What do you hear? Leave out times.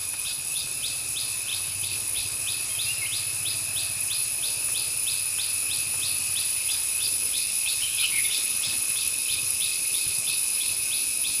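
Forest insect chorus.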